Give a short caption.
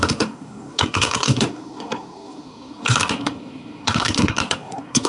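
Typing on a computer keyboard.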